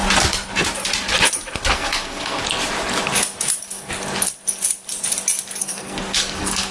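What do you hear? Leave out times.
A dog moving about on a hard floor, making irregular light clicks and clinks.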